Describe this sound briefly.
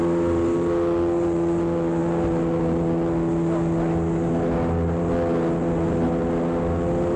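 Jet ski engine running hard at a steady pitch.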